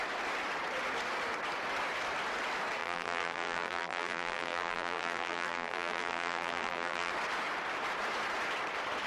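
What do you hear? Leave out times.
Audience applauding, a steady, sustained round of clapping.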